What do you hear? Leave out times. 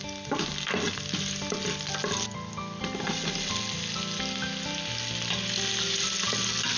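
Pork shoulder searing in hot oil in an Instant Pot's stainless steel inner pot, sizzling loudly, with tongs clicking against the metal now and then.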